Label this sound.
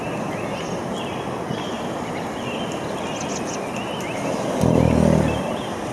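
outdoor ambience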